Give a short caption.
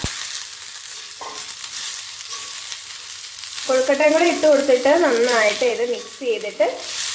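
Steamed rava dumplings sizzling in hot oil with a chilli and curry-leaf tempering in an iron kadai, stirred and tossed with a steel spoon to coat them in the seasoning.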